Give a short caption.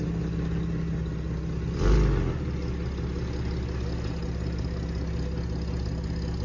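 A lifted Jeep's engine running steadily at low revs as it crawls slowly over off-camber rocky ground.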